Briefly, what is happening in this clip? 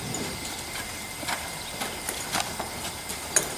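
Horse loping on soft arena dirt.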